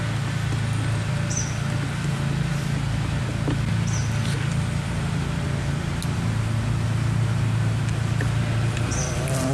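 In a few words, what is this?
bee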